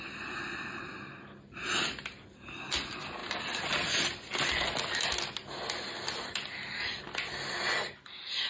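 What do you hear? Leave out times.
A person blowing short puffs of breath onto wet acrylic paint, again and again, with breathing between the puffs.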